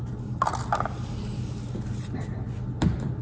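Steady low room hum with a few light knocks and clinks from lab containers being handled on the bench: two close together about half a second in, and two more near the end.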